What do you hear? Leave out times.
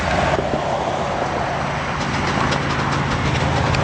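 Metra commuter train approaching and passing close by, cab car leading its stainless-steel bilevel gallery cars: a steady low rumble that grows louder as the train nears.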